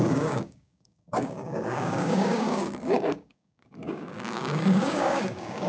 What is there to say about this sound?
Sound effects > Objects / House appliances
A recording of a medium suitcase zip being opened and closed. Fast and slow. Edited in RX11.
close, closing, opening, suitcase, unzip, zip, zipper